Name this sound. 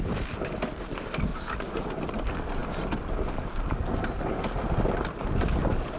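dirt bike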